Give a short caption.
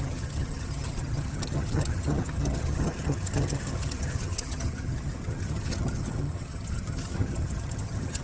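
Trials motorcycle ridden over rough mountain grassland, heard from the rider's own bike: an uneven low rumble with frequent knocks and rattles as it bumps over the ground.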